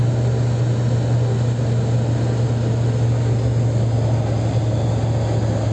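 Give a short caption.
Esqual VM1 light aircraft heard from inside the cockpit.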